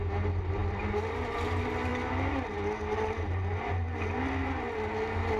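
Peugeot 206 race car's engine heard from inside the stripped cabin, running hard under load, its revs rising and dipping several times.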